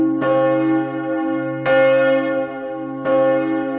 Enghien, Belgique - Enghien bell
Solo of the Enghien big bell. This is an old bell dating from 1754 and it weights 3 tons. Recorded inside the tower.